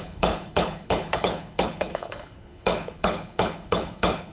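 Hammers striking whole coconut shells resting on a kitchen towel: quick, uneven blows, several a second, with a short pause a little after two seconds. The shells are being hit around the middle to crack them open along a fault line.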